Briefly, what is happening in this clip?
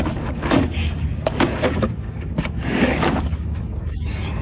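Metal drawers of a US General rolling tool cart being slid and handled, with several knocks and scrapes of metal.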